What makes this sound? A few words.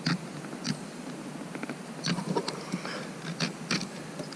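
wood carving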